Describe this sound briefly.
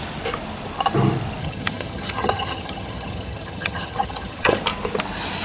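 Light clicks and knocks of a pressure rice cooker's detachable metal inner lid with its rubber gasket being handled and pulled off the cooker's lid.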